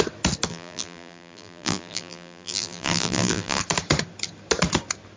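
Typing on a computer keyboard: keystrokes entering a terminal command, in uneven bursts, with a fast run of keys from about three seconds in.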